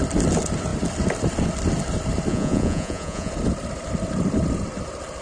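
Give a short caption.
Motorcycle engine running at a steady pitch during the ride, with an uneven low rumble of wind on the microphone.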